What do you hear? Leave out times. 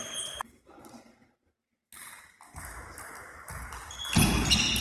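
Table tennis rallies: the celluloid ball clicking off rubber-faced bats and the table top in quick irregular strokes, some bounces with a short high ping.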